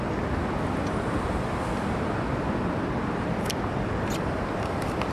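Steady urban riverside rumble and hiss, most likely road traffic crossing the bridge overhead, with a few faint ticks about three and a half to five seconds in.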